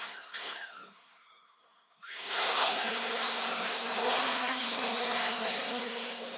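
Two quick falling whooshes, then about two seconds in a quadcopter drone's motors spin up with a rising whine and settle into a steady, loud buzzing hum.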